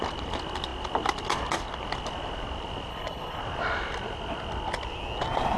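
A few sharp cracks of airsoft handgun fire, the two loudest about a fifth of a second apart, about one and a half seconds in, over a faint steady high-pitched tone.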